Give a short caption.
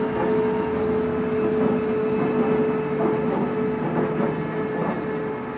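New CRRC diesel-electric locomotives rolling slowly past along the rails.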